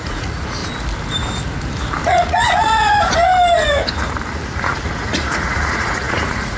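A rooster crows once, about two and a half seconds in: a single call of about a second and a half that rises and then falls away. Two faint clicks follow later.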